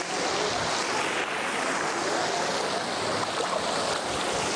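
Fountain jets spraying and splashing into a pool of water: a steady rush of falling water.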